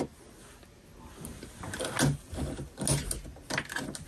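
Light plastic clicks and ticks as a rotary blade in its housing is fitted into clamp B of a Cricut Maker cutting machine: two sharp clicks about a second apart, with softer taps around them.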